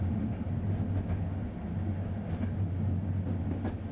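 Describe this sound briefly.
Passenger train coach running along the line: a steady rumble of wheels on the rails with scattered sharp clicks as the wheels pass over rail joints.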